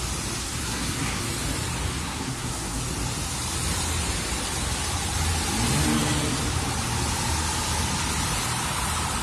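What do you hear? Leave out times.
Heavy rain pouring down as a steady dense hiss, with the low rumble of cars and motorcycles driving through standing water on a flooded road.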